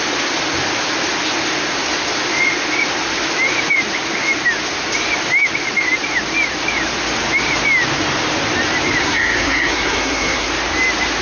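Steady rain hiss, with a bird giving short high chirps over it in scattered runs from about two seconds in to near the end.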